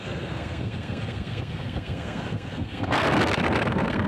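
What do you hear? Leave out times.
Motorcycle riding noise: a steady engine and road rumble with wind on the microphone.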